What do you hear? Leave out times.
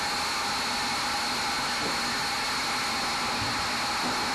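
Sawmill band saw running steadily and cutting small teak logs into boards: a loud, unbroken whir with a steady high whine.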